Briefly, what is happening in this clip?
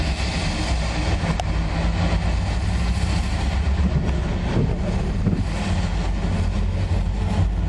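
Diesel engine idling with a steady low rumble, heard from inside a vehicle's cabin.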